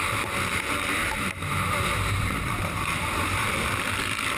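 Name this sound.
dirt bike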